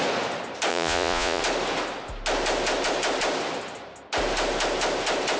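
Rapid gunfire in three long strings of many shots a second, with brief pauses between them and echo after each shot.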